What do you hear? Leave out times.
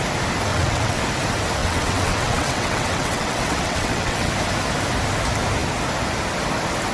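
Heavy rain pouring steadily: an even, unbroken hiss of drops falling on the patio tiles and the lawn.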